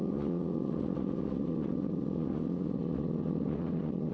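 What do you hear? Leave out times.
Sportbike engine running at steady cruising revs, heard from on the bike with wind rushing past.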